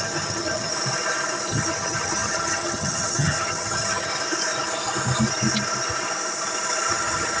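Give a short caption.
Jeweller's gas torch flame hissing steadily while heating a silver ring on a soldering block.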